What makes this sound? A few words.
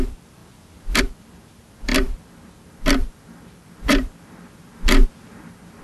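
clock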